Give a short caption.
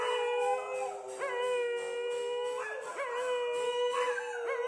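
A dog howling in long, wavering drawn-out notes, one after another, with only brief breaks.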